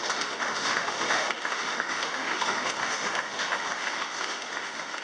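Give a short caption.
Audience applauding steadily, many hands clapping at once with no letup.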